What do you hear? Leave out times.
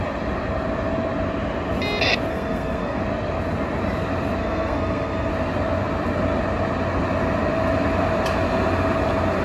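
Shaoshan SS8 electric locomotive running light over the station trackwork, its running noise and a steady whine growing steadily louder as it approaches.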